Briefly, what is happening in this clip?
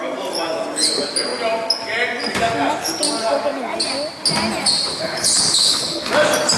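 Youth basketball game sounds in a gym: a basketball bouncing on the hardwood court, sneakers squeaking in short high-pitched chirps, and players and spectators calling out, all echoing in the hall.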